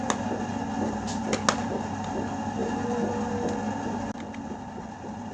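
Handling noise of a hair dryer's rubber cord strain relief being worked into its plastic handle: light rubbing with a few sharp clicks, the loudest about a second in, over a steady background hum.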